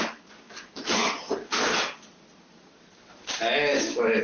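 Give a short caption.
Karate practitioner working through a kata series in a small room: a string of short, forceful breaths and uniform rustles, one with each technique, separated by brief pauses.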